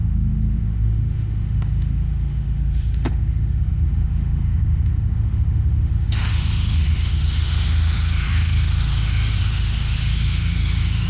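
Garden hose pistol-grip nozzle spraying water onto a split mud crab in a metal colander, a steady hiss that starts about halfway through. Beneath it runs a steady low rumble, and a single sharp crack comes about three seconds in.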